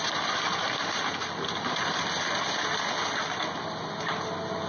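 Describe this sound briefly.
CAT hydraulic excavator engine running steadily while its bucket crushes and pulls apart the wooden debris of a demolished house.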